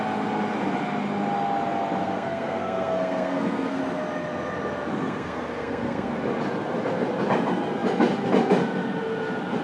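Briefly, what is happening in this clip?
JR East E231 series commuter train heard from inside a motor car, running with a steady rumble and a few sharp knocks from the wheels over rail joints.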